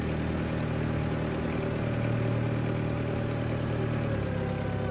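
Vehicle engine running steadily, heard from on board, its pitch dropping slightly about four seconds in.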